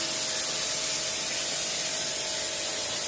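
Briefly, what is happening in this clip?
Handheld spray gun spraying detergent solution onto a split air conditioner's indoor coil.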